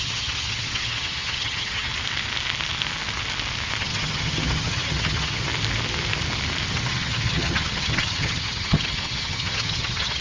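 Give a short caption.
Slices of pork belly sizzling steadily in a ridged cast-iron grill pan, the fat frying in an even hiss.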